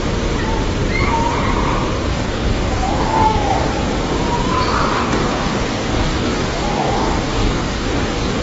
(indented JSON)
{
  "title": "Negast forest, Schupperbaum, Rügen - Owl [Waldkauz] duette#2",
  "date": "2021-11-10 04:14:00",
  "description": "Owl (Waldkauz) couple (male/fem) in the woods - for daytime they split - at night they call and find each other\novernight recording with SD Mixpre II and Lewitt 540s in NOS setup",
  "latitude": "54.37",
  "longitude": "13.28",
  "altitude": "14",
  "timezone": "Europe/Berlin"
}